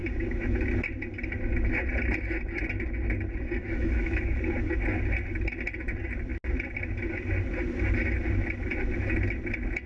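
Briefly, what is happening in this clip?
Off-road vehicle's engine running steadily as it drives along a dirt track, heard from an onboard camera.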